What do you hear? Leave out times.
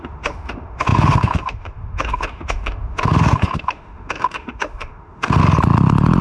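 Old David Bradley two-stroke chainsaw, long unused and fed a little poured-in fuel, being pull-started again and again.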